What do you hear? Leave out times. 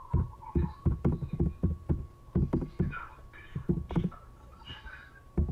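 Typing on a computer keyboard: irregular, heavy key strikes with a thump to them, in quick runs and short pauses.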